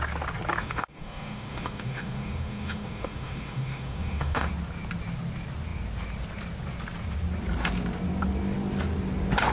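Insects chirring in a steady, high, continuous drone. Over it come soft handling sounds of batter being mixed by hand in a plastic bowl and shredded vegetables being tipped in. There is a brief loud thump just under one and a half seconds in and a sharp click about four and a half seconds in.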